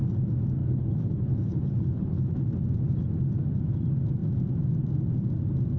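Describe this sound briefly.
Steady low rumble of an airliner's jet engines and cabin air, heard from inside the cabin while the plane taxis on the ground, with no rise in power.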